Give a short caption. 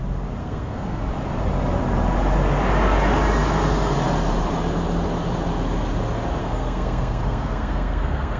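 Street traffic.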